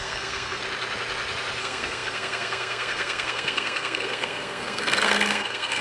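Precision Matthews PM-727 milling machine's spindle running with a drill bit in the chuck, a steady machine whir. About five seconds in the drill is fed into the vise jaw to drill a screw hole, and the sound grows louder.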